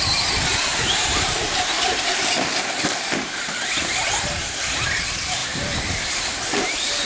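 A pack of electric Traxxas Slash 4x4 short-course RC trucks racing: a steady high hiss of motors and tyres on the carpet with short rising whines, and a few sharp knocks of trucks landing jumps or hitting barriers, about two and a half seconds in and again near the end.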